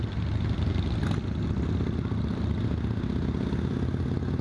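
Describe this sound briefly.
Honda Valkyrie F6C's flat-six engine running steadily at cruising speed, heard from the handlebars with wind and road noise. Its pitch rises briefly late on.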